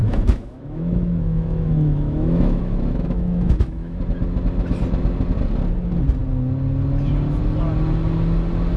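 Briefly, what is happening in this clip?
Tuned Seat Ibiza TDI turbodiesel, running on about 3 bar of boost and heard from inside the cabin, launched from a standstill and accelerating hard through the gears.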